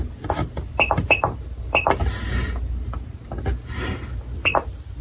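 Buttons on a Herpstat reptile thermostat being pressed: a few faint sharp clicks, in quick runs about one and two seconds in and once more near the end.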